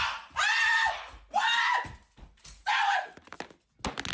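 A person screaming in panic in four short, high-pitched bursts, then a quick cluster of knocks and rattles near the end as the phone recording it is grabbed and handled.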